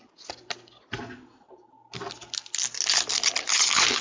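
A foil trading-card pack crinkling and being torn open by hand, starting about one and a half seconds in after a few faint clicks of cards being handled, and getting louder toward the end.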